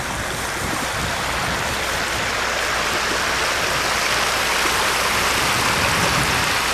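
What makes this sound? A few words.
river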